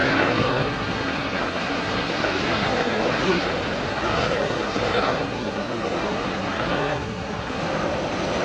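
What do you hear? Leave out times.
Boeing 747 jet engines at approach power as the airliner passes low overhead on final approach.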